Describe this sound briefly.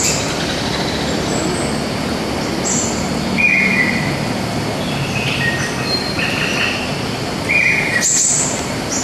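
Great hanging parrot (Sulawesi hanging parrot) giving short, high-pitched calls.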